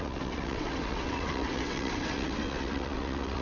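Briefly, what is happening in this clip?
A long freight train's cars (hoppers, gondolas and tank cars) rolling past at speed. Their steel wheels on the rails make a loud, steady rumble.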